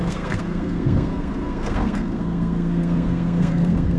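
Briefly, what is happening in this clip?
Outboard boat engine idling steadily.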